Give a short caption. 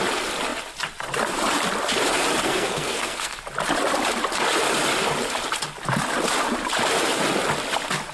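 Muddy pond water splashing and sloshing as a man wades in it and bails it out with a bucket.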